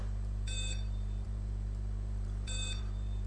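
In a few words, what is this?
laser therapy unit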